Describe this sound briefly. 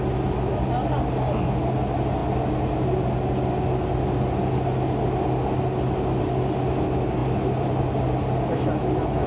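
Taichung MRT Green Line train running along the track, heard from inside the carriage.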